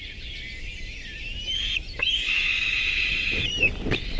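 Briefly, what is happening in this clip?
White-tailed eagle eaglets begging.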